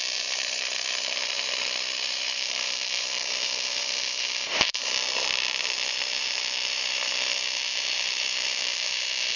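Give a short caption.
Lotos TIG200 AC TIG arc buzzing steadily as it welds aluminum.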